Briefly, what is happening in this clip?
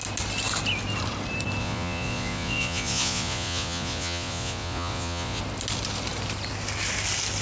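Dry grass and leaf litter rustling and crunching underfoot and in the hand, with irregular sharp snaps and crackles, as dry tinder and a stick are gathered on foot. Small birds chirp faintly now and then.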